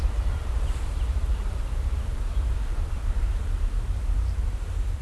audresseles, meeresufer bei ebbe, vorbeifahrt fähre
morgens am meeresufer bei ebbe, möwen im aufflug, die dröhnende resonanz der vorbeifahrt der stündlich verkehrenden speed fähre
fieldrecordings international:
social ambiences, topographic fieldrecordings